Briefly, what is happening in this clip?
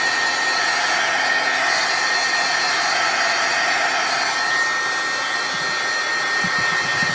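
Craft heat tool (embossing heat gun) blowing steadily, a fan rush with a thin high whine, drying the sprayed Brusho watercolour crystals on the paper.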